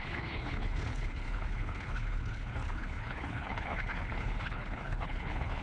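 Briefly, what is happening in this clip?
Electric mountain bike ridden over packed snow: a steady rush of wind on the microphone and the tyres rolling on snow, with a steady high whine from the motor running throughout.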